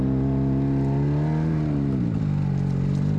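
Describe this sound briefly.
Polaris snowmobile engine revving up and down as the sled is ridden off on a track that had torn in half and is now held together with hose clamps.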